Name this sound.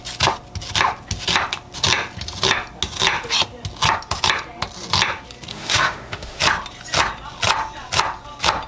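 chopping, frying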